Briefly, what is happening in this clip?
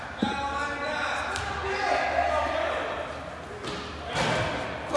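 Basketball game on a hardwood gym floor: a ball being dribbled and bouncing in repeated short knocks, sneakers squeaking now and then, and players' voices calling out, all echoing in a large gym.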